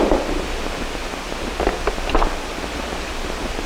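A few brief clicks and knocks of plastic anatomical-model parts being handled and taken apart, over the steady low hum and hiss of an old film soundtrack.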